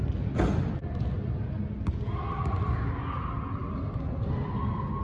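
A basketball strikes once with a sharp bang about half a second in, ringing briefly in a large gym hall. Then a steady low background of the hall with faint tones.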